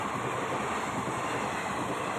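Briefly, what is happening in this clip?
An electric-locomotive-hauled express train passing at speed over a level crossing, its coaches and wheels on the rails making a loud, steady rumble.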